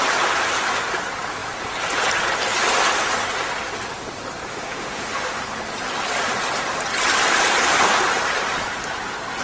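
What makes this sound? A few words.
ocean waves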